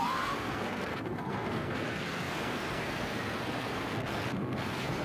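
Wind rushing over the microphone of a phone carried on a moving motorcycle, a steady dense rush, with a brief rising tone just after the start.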